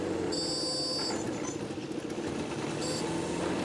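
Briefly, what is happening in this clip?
Taxi engine and road noise heard from inside the cab while driving, a steady hum, with several short high-pitched tones from the traffic.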